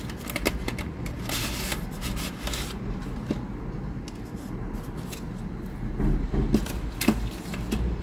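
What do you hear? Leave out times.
Cardboard phone packaging and paper leaflets being handled: irregular rustling, scraping and light clicks of card as the inner tray and inserts are lifted out.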